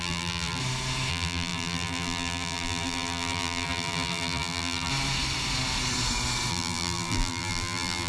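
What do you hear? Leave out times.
Racing kart engine running hard at high revs, close to the microphone.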